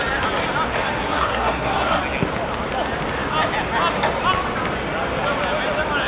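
Players' voices shouting and calling across the pitch during live football play, several at once and in short bursts, with a couple of sharp knocks about two and a half and four and a half seconds in.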